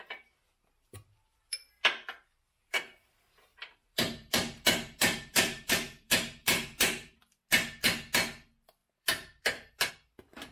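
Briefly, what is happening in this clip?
Impact wrench working on suspension bolts.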